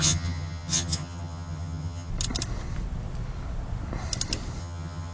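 Socket ratchet clicking in short, scattered strokes as a spark plug is snugged down: a few single clicks, then quick runs of two or three clicks.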